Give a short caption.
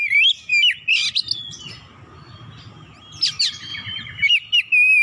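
Oriental magpie-robin singing.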